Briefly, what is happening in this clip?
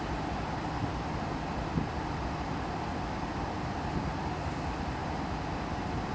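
Steady low rumble and hiss of a slow-moving freight train of covered hopper cars rolling past, heard from inside a parked car.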